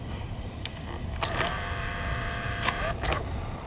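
Video camera's zoom motor running for about two seconds: a steady whir that starts and stops with clicks, with a single click about a second before it.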